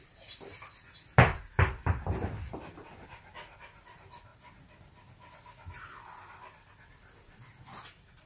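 A dog panting, with a few thumps about one and a half seconds in.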